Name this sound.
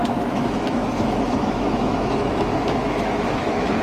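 model train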